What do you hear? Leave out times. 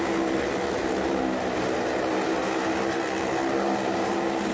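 Several motorcycle engines running loud and steady without a break, held at a constant high speed as the riders circle the vertical wooden wall of a well-of-death drum.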